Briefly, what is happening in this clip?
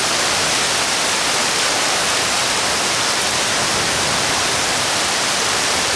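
Heavy downpour: a dense, steady hiss of rain pelting a flooded pavement.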